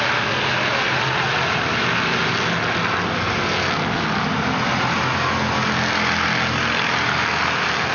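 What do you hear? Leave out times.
Street stock race cars racing around an oval track, several engines running at once in one loud, steady sound.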